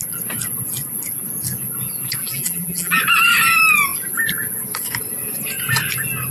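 A rooster crowing, loudest about three seconds in, with fainter crows near the end. Close by, scattered crisp clicks of someone chewing raw luffa gourd.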